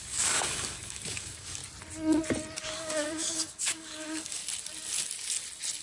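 A flying insect buzzing close by: a wavering hum that starts about two seconds in and fades after a couple of seconds. A few faint snaps and rustles come with it.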